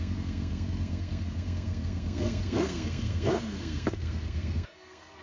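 Racing sportbike engine idling on paddock stands, its throttle blipped two or three times so the revs rise and fall about halfway through, with a sharp crack from the exhaust near the end of the revving. The sound cuts off abruptly shortly before the end.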